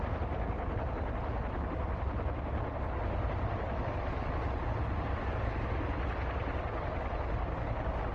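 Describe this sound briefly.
Several Bell UH-1 Huey helicopters flying low overhead: loud, steady rotor and turbine noise.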